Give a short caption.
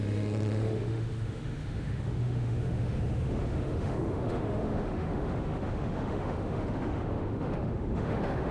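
Riding on a motorcycle: wind buffeting the microphone over a steady engine and road rumble.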